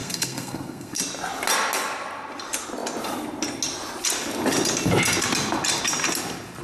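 Red steel drywall lift base being unfolded: metal legs clanking and knocking as they swing out and set, with caster wheels rolling and bumping on a tile floor. Sharp knocks about one and a half seconds in and near the end.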